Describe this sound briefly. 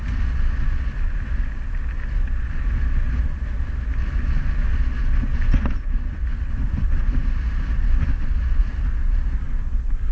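Steady wind rumble on an action camera's microphone while riding along a bumpy dirt trail, with a few short knocks from the ride over the ground.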